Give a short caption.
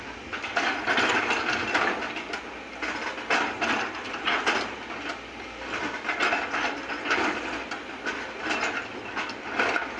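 Sumitomo crawler excavator at work digging and loading soil.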